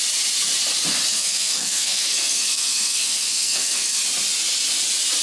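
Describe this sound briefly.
Water from a kitchen tap's pull-out spray head running into a stainless steel sink.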